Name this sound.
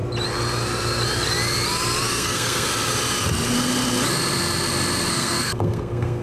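drill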